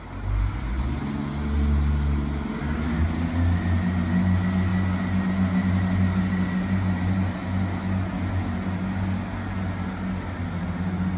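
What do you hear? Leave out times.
Irish Rail diesel multiple unit pulling away from the platform.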